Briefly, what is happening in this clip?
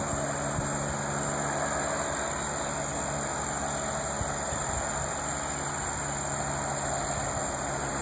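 A small propeller airplane approaching.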